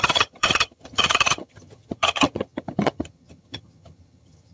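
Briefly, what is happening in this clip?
Oxy-fuel cutting torch hissing steadily while it heats the old pulley's hub on the shaft.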